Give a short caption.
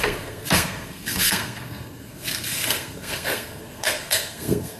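Scattered light clicks and knocks, about a dozen at uneven intervals: footsteps and handling noise from someone carrying a phone camera through a doorway and down tiled steps.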